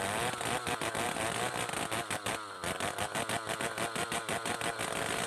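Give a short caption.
Stihl 070 two-stroke chainsaw running at full throttle as it rips lengthwise along a large log.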